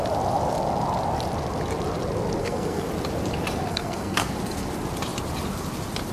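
Scattered sharp clicks and scrapes of dry-tooling gear, ice-tool picks and crampons on rock, over a steady rushing background noise, with one louder click about four and a half seconds in.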